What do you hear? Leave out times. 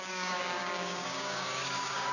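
A pack of compact race cars lapping a short oval track, their engines revving and easing in overlapping tones.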